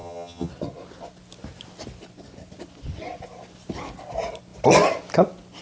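Pit bull-type dog giving two short, loud vocal bursts about half a second apart, a little after four and a half seconds in, with soft shuffling sounds around them.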